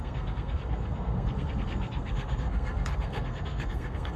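Staffordshire Bull Terrier panting quickly and rhythmically while licking a face close to the microphone, over a low steady rumble.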